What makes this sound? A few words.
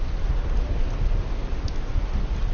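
rain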